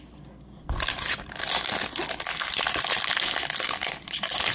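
Foil Pokémon card booster pack being torn open and crinkled by hand, starting about half a second in and going on as a dense crackle of foil.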